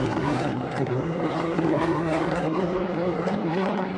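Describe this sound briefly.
F-35A Lightning II's single F135 turbofan engine in flight.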